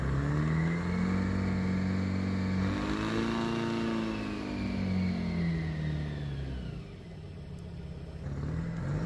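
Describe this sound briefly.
Four-cylinder Detroit diesel engine of an old 2.5-ton truck idling steadily.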